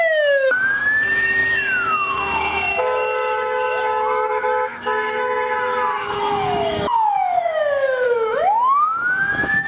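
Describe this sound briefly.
Police car siren in a slow wail.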